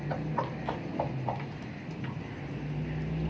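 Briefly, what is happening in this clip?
Hens pecking food off a metal tray and wet concrete.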